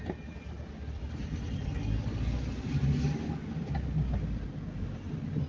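Car engine and tyre noise heard from inside the cabin while driving slowly: a low, steady rumble that grows a little louder about one and a half seconds in.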